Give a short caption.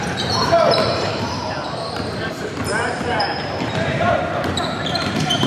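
Basketball being dribbled and bounced on a hardwood gym floor, with indistinct voices of players and onlookers calling out, all echoing in a large hall.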